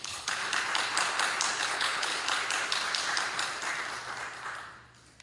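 Audience applauding: clapping breaks out suddenly, holds steady for about four seconds, then dies away about four and a half seconds in.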